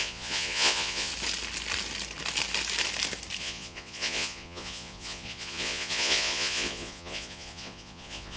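Clear plastic packaging bag crinkling as hands unwrap a small LED bicycle light. It is loudest near the start and again about six seconds in, then tapers off.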